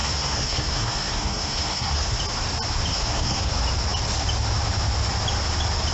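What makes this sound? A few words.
insects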